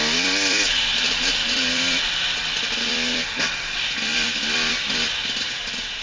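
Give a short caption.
Dirt bike engine under a rider's throttle, repeatedly revving up and falling back in pitch through the gears.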